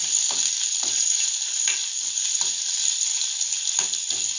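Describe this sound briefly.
Whole spices for tempering (cinnamon stick, fennel seeds, chopped ginger) sizzling in hot oil in a metal kadai, with scrapes and taps of stirring.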